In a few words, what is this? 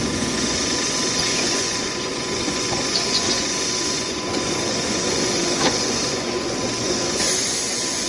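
paper machine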